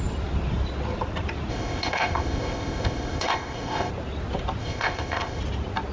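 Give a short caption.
Scattered sharp metallic clinks and knocks from a small old piston air compressor pump and its mounting hardware being handled on a wooden board.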